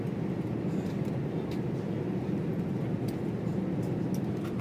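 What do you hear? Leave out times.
Steady cabin noise of a Boeing 787 Dreamliner in flight, heard from inside the cabin: a constant low rush of engine and airflow, with a few faint clicks.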